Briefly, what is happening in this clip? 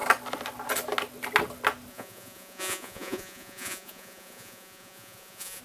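Lego plastic parts and cables being handled.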